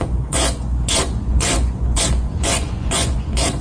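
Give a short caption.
Ratcheting T25 Torx screwdriver clicking as it backs out a fairing screw.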